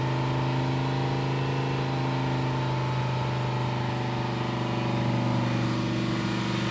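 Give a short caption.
Audi R8 LMS GT4 race car's V10 engine running at a steady idle during warm-up, its note shifting slightly now and then.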